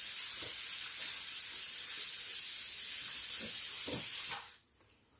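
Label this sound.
hiss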